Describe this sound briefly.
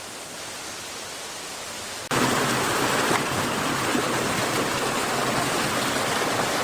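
Steady rush of flowing water.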